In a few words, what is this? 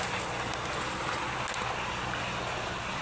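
clicks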